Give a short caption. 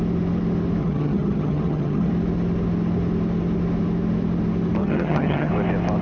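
The engine and propeller of a Sport Cruiser light aircraft in cruise, a steady loud drone with a strong low hum, heard inside the cabin. The aircraft is powered by a four-cylinder Rotax 912.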